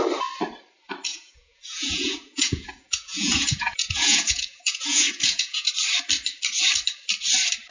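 Julienne peeler shredding a raw cucumber into thin strips: quick, repeated scraping strokes with sharp clicks of the blade against the wooden board.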